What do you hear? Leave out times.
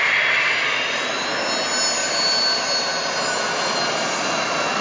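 Cessna Citation Excel business jet's twin Pratt & Whitney PW545B turbofan engines running at taxi power: a loud, steady jet whine and rush.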